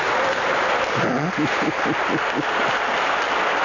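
Steady background noise of a large indoor hall, with a distant voice talking briefly from about a second in.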